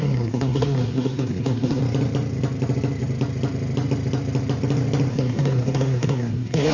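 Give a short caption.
Four-stroke underbone drag-bike engine of up to 200cc.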